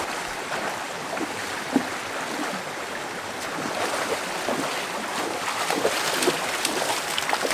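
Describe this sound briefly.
Water splashing and sloshing as people wade and lunge through a shallow stream, over the rush of the flowing water.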